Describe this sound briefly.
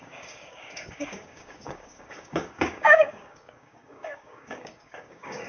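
Small dog whimpering.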